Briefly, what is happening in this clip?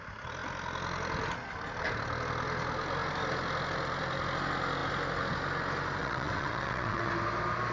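Kubota M6040SU tractor's diesel engine running steadily while pulling a disc plough through dry soil, with scattered knocks.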